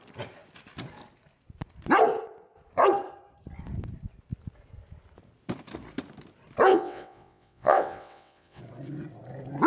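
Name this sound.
dog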